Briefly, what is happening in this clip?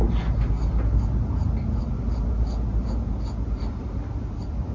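A kitchen utensil scratching and rubbing against soft clay, scoring the outside seam of a clay slab cup.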